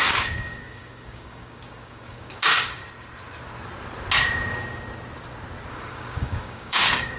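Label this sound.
toy blaster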